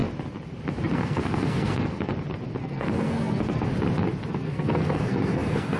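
Aerial fireworks shells bursting in quick succession: a dense run of booms with sharp cracks and crackling throughout.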